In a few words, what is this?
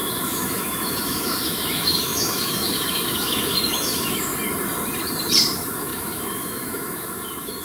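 birds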